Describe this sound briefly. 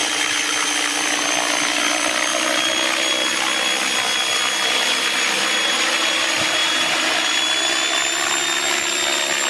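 Radio-controlled model helicopter spooling up on the ground.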